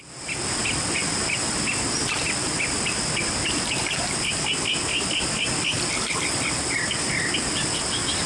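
Insects droning steadily and high, with a quick run of short, high chirps, about four a second, loudest midway; the sound fades in just after the start and fades out near the end.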